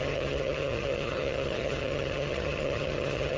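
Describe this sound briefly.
Steady, unchanging running noise like a vehicle engine idling, muffled as if the body-worn camera's microphone is covered, with faint wavering voices underneath.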